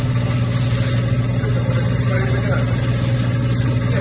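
A steady low mechanical hum, as of an engine or motor running, with faint hiss coming and going over it.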